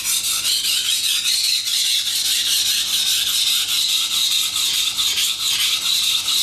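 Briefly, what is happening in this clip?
Steel kitchen knife blade being sharpened on a wet 400-grit water stone: steady, rapid back-and-forth scraping strokes of steel on stone.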